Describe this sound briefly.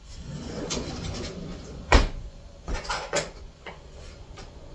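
A kitchen drawer being handled and rummaged through: utensils clinking and knocking.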